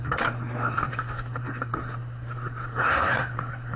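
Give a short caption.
Cardboard shipping case being opened and its sealed hobby boxes handled: scattered scrapes, rustles and knocks of cardboard against cardboard and the table.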